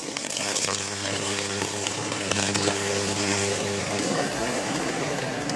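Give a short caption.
High-voltage arc from a microwave oven transformer (about 2000 V) burning into a tree branch: a steady electrical buzz with crackling and hissing.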